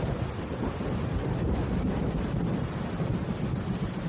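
Heavy rain pouring with deep, rolling thunder rumbling underneath.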